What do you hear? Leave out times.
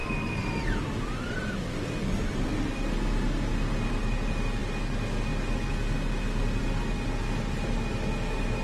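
A 1998 New Flyer C40LF bus, its Cummins C Gas Plus engine modified to run partly on hydrogen, heard from inside the cabin: a steady drone with a high whine.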